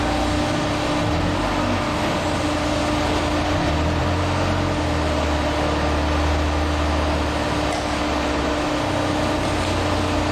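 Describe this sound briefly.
Concrete pipe making machine running.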